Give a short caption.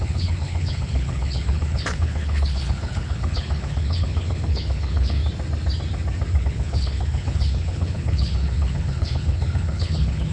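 Steady low wind rumble on the microphone.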